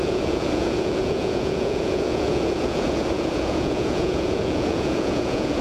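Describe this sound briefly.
Inflight sound of a VL Viima II biplane from its wingtip: a steady rush of airflow over the microphone with the drone of its 160 hp Siemens-Halske Sh 14A seven-cylinder radial engine at cruise, wavering slightly in pitch.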